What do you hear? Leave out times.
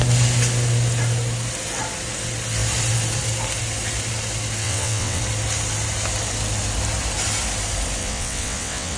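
Pork skewers sizzling steadily on a gas grill.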